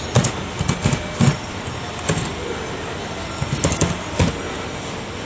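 Laptop keyboard keys being typed, about ten faint, separate key clicks in small groups with near silence between them.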